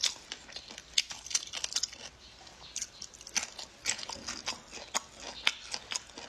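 A person chewing and biting food close to the microphone: an irregular run of sharp, crisp crunches and wet mouth clicks, several a second.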